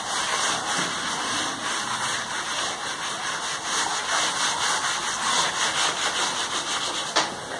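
Eraser rubbing across a whiteboard in repeated faint wiping strokes, clearing marker writing off the board, with one light tap near the end.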